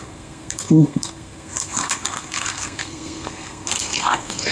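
Clear cellophane craft bags crinkling and rustling in short, scattered crackles as packaged embellishments are handled, with a brief murmur of voice about a second in.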